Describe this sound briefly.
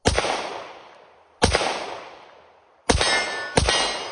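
Tisas PX-9 Gen 3 9mm pistol firing about sixteen shots.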